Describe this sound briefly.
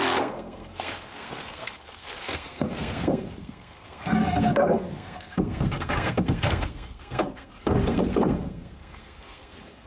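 Power tools working 2x4 lumber: a long, steady run of a saw cutting.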